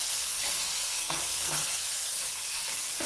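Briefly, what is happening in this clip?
Chopped onions, chillies and spices frying in hot oil in a stainless steel pot, sizzling steadily while being stirred with a spoon, with a few short scrapes of the spoon against the pot.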